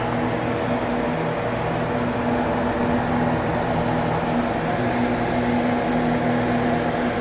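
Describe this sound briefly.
A kitchen appliance's motor and fan running, a steady hum with an even whoosh that does not change.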